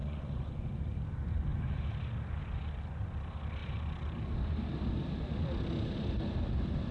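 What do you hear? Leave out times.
A distant engine running steadily under a low rumble of wind on the microphone.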